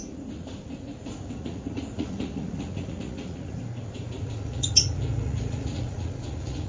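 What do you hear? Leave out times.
Baby lovebird giving short, shrill begging squeaks while being hand-fed.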